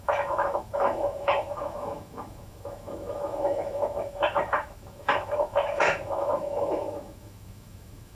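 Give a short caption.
Small wooden two-peg toy car pushed through the grooves of a wooden board, its pegs scraping and clicking against the wooden channel in irregular spells with a few sharper knocks.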